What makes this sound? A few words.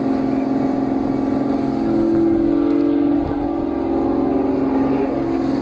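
boat engine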